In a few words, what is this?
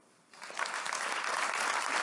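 applause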